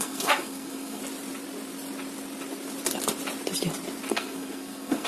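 Handling noise from a felt quiet book: soft rustles and a few light taps as the felt pop-up castle and bushes are folded down onto the page, over a faint steady hum.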